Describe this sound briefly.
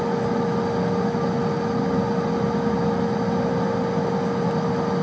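Regional jet's turbofan engines heard from inside the cabin.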